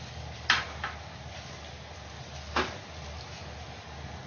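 A cooking utensil stirring and breaking up spaghetti in a frying pan of simmering mackerel-miso sauce, with three sharp clacks of the utensil against the pan, the loudest about two-thirds of a second in and another near three seconds.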